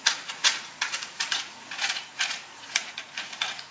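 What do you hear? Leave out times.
Quick, irregular runs of sharp clicks and metal taps from a hand screwdriver unscrewing the bolts of an engine's ignition coil holder.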